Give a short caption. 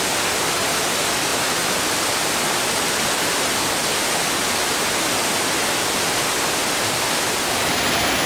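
Steady rushing of the Shasui waterfall.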